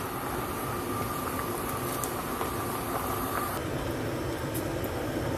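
Pasta water at a rolling boil in a steel pot, a steady bubbling rush, with a brief knock just before the end.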